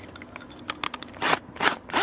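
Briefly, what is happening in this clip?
A cordless drill and its hole saw bit being handled and lined up against wood siding.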